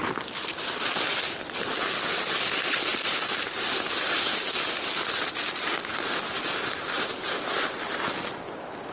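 Crinkling, rustling handling noise, as of dry, crisp material being crumpled and pulled apart by hand, with small crackly ticks through it. It dies down near the end.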